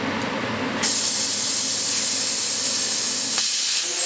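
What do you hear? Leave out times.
Kasry CNC plasma cutting torch hissing loudly with a thin high whine as it cuts steel tube.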